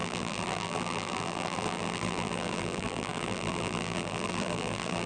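Steady machine drone with a low hum, and a brief knock about three seconds in.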